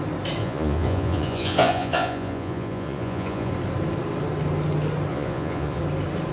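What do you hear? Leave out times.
Veg rolls frying in hot ghee in a non-stick kadhai, a steady sizzle over a low hum.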